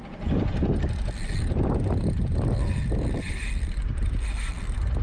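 Spinning fishing reel cranking, its drag working, while fighting a hooked jack. Underneath is a loud low rumble that starts about half a second in.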